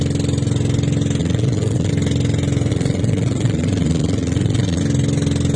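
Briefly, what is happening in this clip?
Boat engine running steadily, heard from on board while under way, as a constant even drone.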